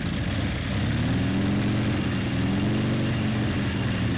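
Harley-Davidson chopper's V-twin engine revving, the revs climbing about a second in and then held high.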